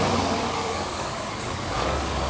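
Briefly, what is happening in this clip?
Scania V8 diesel trucks pulling away one after another, their engines revving loudly as they accelerate past. The roar builds and falls with each truck, with brief dips in between.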